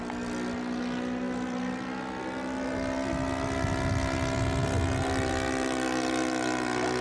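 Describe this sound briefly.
Engine and propeller of a Seagull Models Bücker Jungmeister radio-control model biplane in flight overhead, a steady drone whose pitch rises and falls as the plane passes and manoeuvres.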